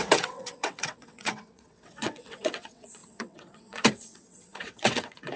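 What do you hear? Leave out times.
Coin-operated capsule-toy (gacha) vending machine.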